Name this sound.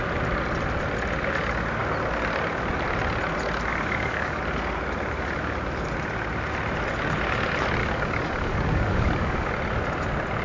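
tractor engine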